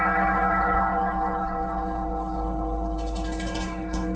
Sound effects > Objects / House appliances
Junkyard Foley and FX Percs (Metal, Clanks, Scrapes, Bangs, Scrap, and Machines) 102
Perc, Dump, Robotic, Clang, Smash, waste, garbage, Robot, rubbish, Metallic, Ambience, Percussion, FX, Junkyard, Metal, tube, scrape